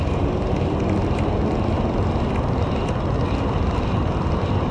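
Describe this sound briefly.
Steady low rumble of wind on the microphone while a baitcasting reel is cranked to retrieve a lure.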